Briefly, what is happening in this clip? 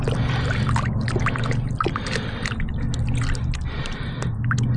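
Shallow lake water sloshing, trickling and dripping around a hand holding a largemouth bass under the surface as it is released, with small irregular splashes. A low steady hum runs underneath.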